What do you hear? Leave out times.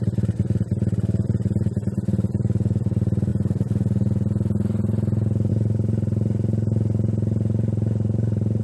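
Yamaha LC135 V1 moped's single-cylinder four-stroke engine, built to 'spec 62', running.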